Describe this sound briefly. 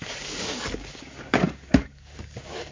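Corrugated cardboard shipping case being opened and handled, its flaps rustling and scraping.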